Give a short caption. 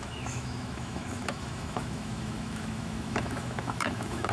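Low, steady hum of honeybees around a wild hive in a hollow log.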